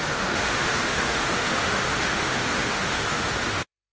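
Heavy rain falling during a storm, a steady, even hiss that cuts off suddenly just before the end.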